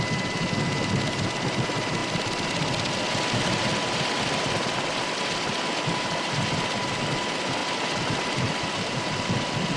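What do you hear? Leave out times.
Steady drone of an aircraft's engine heard from on board, a dense low rumble with a thin high whine over it.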